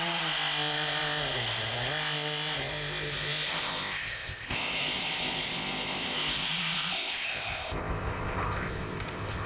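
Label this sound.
tractor engine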